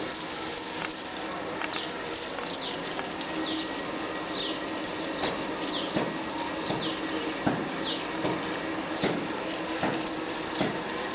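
Garden hose spraying water with a steady hiss, while a bird gives short, high, falling chirps about once a second from about one and a half seconds in.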